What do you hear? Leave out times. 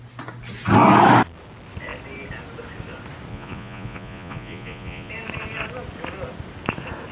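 A dog barking in loud short bursts.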